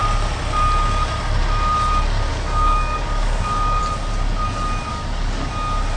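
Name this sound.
reversing alarm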